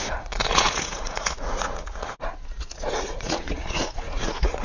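Close-miked biting and chewing of crusty, crumb-coated fried bread buns: a dense run of crisp crunching and crackling.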